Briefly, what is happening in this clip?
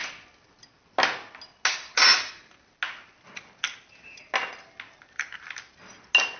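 Ice cubes being popped out of a plastic ice cube tray and dropped into a glass.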